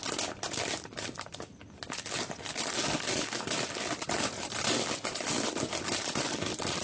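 Plastic wrapping of a wholesale Fevikwik pack crinkling as it is handled and opened by hand: an irregular crackle, with a brief lull about one and a half seconds in.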